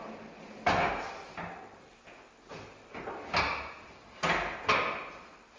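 A series of sharp clunks and knocks, six or seven spread unevenly over a few seconds, as a pre-sweeper attachment is slid up onto the front Quick Connect mount of a Hako B175R floor cleaning machine.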